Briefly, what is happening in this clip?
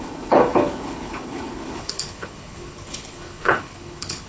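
Objects being handled while cooking.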